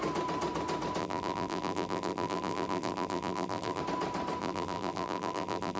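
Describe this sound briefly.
Computerized single-needle CNY embroidery machine starting up and stitching a design on a test run.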